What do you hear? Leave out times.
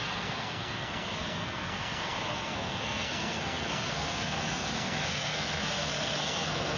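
Jet airliner on landing approach passing close by.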